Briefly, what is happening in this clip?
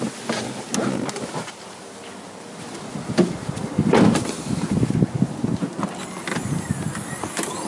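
Handling and movement noises as a person gets out of a car and moves around it.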